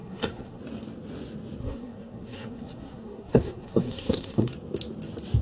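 Light taps and rustles of handling and movement around a kitten on carpet, with a quick run of sharp knocks and taps about three and a half to five and a half seconds in, as a cardboard scratcher is set down beside it.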